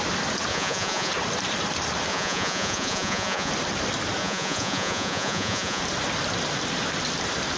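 Heavy rain falling: a steady, even hiss of downpour with scattered drop ticks.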